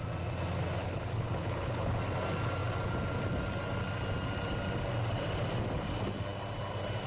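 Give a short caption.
Small turbine helicopter running on the ground: a steady rotor beat under a high turbine whine that slowly rises in pitch.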